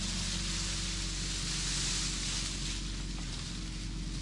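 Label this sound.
mini excavator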